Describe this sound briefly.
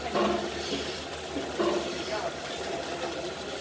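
Milking parlour machinery running with a steady hum, with water spraying from a washdown hose and indistinct voices over it.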